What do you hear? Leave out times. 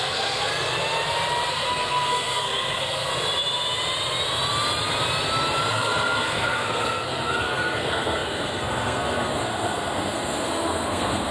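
Boeing 757-200 jet engines running at low power with a steady roar and whine.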